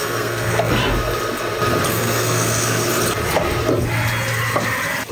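Haas CNC vertical mill drilling holes under flood coolant. Coolant spray hisses and splashes steadily over the low hum of the spindle and machine. The hum breaks off briefly several times as the drill moves between holes, and drops away near the end.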